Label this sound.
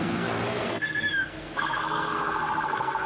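bus horn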